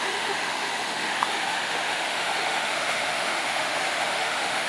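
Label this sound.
waterfall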